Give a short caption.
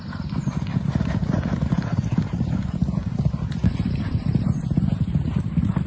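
Thoroughbred racehorses galloping on a sand track.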